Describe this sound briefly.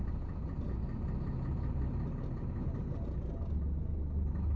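Tractor-trailer truck's diesel engine running, heard from inside the cab.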